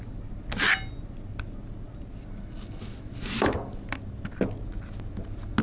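Chef's knife chopping onion on a cutting board: scattered, unevenly spaced knocks of the blade through the onion onto the board, the loudest about three and a half seconds in. A brief rasp with a ring to it comes about a second in, over faint room tone.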